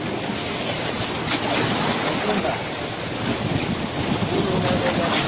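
Small waves washing and splashing against shoreline rocks, with wind buffeting the microphone.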